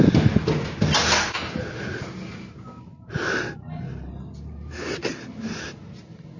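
Breathy gasps in irregular bursts, with rustle from a handheld phone being swung about.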